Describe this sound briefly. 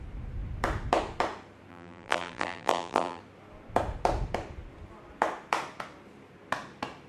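Sharp hand slaps of a percussive tapping massage on the shoulders and upper back, coming in quick groups of three or four, with dull low thumps under the first groups.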